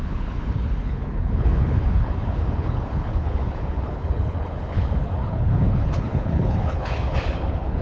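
Steady low rumble of city street traffic, with a few faint clicks in the second half.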